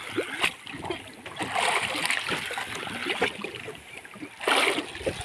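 Water lapping and splashing against the hull of a small wooden boat drifting at sea, irregular, with a brief louder splash near the end.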